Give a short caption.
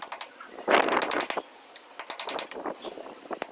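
Claw hammer tapping in quick runs of sharp blows on a plastered wall, chipping out a small square opening.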